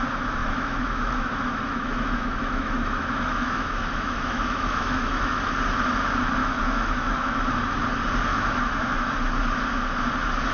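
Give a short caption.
ATV engine running steadily while the quad is ridden along a dirt track, a constant drone that hardly changes in level.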